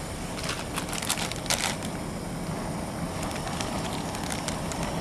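Plastic food packaging crinkling in clusters of sharp crackles as a noodle packet is handled, over the steady hiss of a gas canister stove burner.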